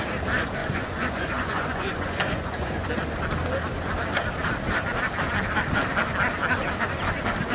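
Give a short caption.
A large flock of about 4,200 domestic laying ducks quacking continuously in a dense, overlapping chorus as they crowd off a ramp into a field.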